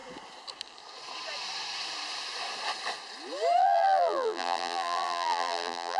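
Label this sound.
wakeboard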